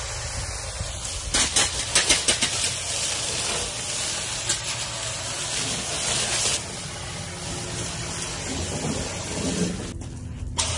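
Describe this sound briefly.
Garden-hose foam sprayer spraying soapy water over a UTV's body panels.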